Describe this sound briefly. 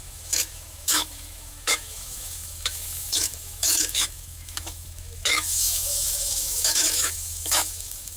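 Steel spoon stirring cooked rice into tomato gravy in a pan.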